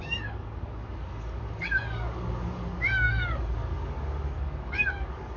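A kitten meowing four times: short, high-pitched calls that rise and fall in pitch, over a steady low rumble.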